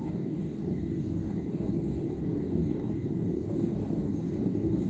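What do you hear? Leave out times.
Steady rumble of a jet airliner's engines and airflow heard from inside the cabin as the plane taxis.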